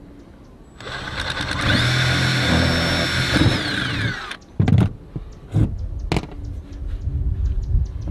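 Cordless drill driving a screw through the RV roof into the metal roof channel. The motor's whine climbs in pitch, holds steady for about two seconds, then winds down about halfway through. A few knocks and clicks follow.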